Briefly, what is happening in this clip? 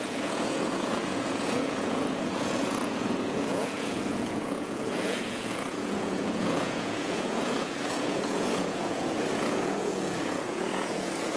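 Several vintage racing motorcycle engines running together, their throttles blipped so the overlapping engine notes keep rising and falling, with wind noise on the microphone.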